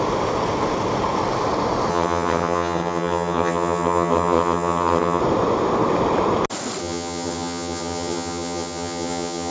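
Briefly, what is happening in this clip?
Creek water rushing over a riffle and small falls, a steady, loud rush.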